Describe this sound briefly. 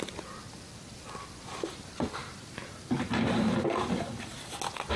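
Close handling sounds as a glue mixture in a small plastic cup is worked with a wooden craft stick: scattered clicks and knocks.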